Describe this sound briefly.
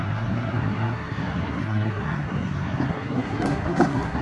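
Hi-rail pickup truck on the railroad track, its engine running with a steady low hum.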